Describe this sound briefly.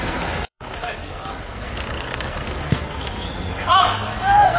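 Sound of an amateur football match on the pitch: players and spectators shouting and calling over a steady background hum.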